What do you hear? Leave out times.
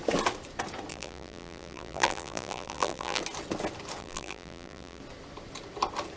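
Metal hex screwdriver turning the screws that hold a brushless motor to a foam airplane's firewall, threading them into blind nuts: scattered small clicks and scrapes at an irregular pace, over a steady background hiss.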